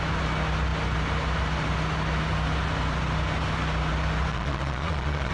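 Steady low engine hum with a rushing noise over it, unchanging throughout.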